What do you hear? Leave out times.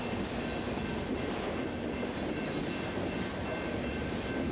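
Freight train cars, autoracks and centerbeam flats, rolling past: a steady rumble with the clatter of steel wheels on the rails and a faint, steady high tone above it.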